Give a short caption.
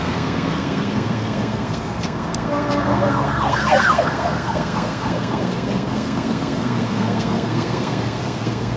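City street traffic noise.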